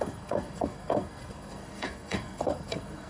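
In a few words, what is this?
mixing bowl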